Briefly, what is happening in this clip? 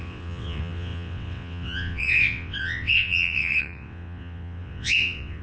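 Lutino cockatiel singing.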